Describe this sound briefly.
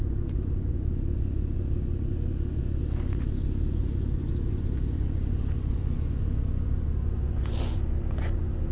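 Dodge Charger's engine idling with the air conditioning on.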